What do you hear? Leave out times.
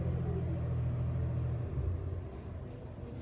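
Inside the cabin of a 2019 New Flyer XD35 bus under way: its Cummins L9 diesel engine and Allison B400R automatic transmission run with a steady rumble.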